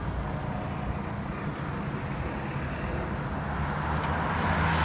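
A car's engine running with a steady low hum as the hatchback drives around and comes closer, the sound growing louder with added road noise near the end.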